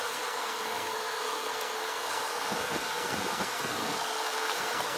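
Steady fan-like whirring with a faint hum, from a machine running. Over it, a light rustle of dry grass being dragged aside with a snake hook.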